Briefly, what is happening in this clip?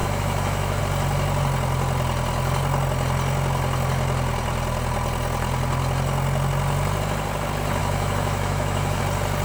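Diesel engines of a JCB backhoe loader at work and a farm tractor idling, a steady low engine note that shifts a few times as the backhoe works.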